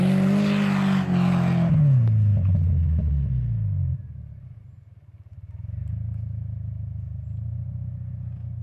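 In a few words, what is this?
car engine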